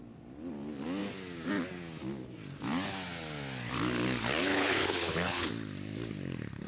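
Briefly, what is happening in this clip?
Four-stroke motocross bikes revving hard on a dirt track, the engine pitch climbing and dropping again and again with throttle and gear changes as bikes pass close by.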